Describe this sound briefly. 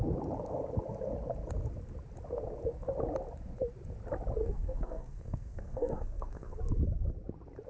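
Muffled underwater rumbling and gurgling of moving seawater, heard through a submerged GoPro 5's microphone, rising and falling in uneven surges.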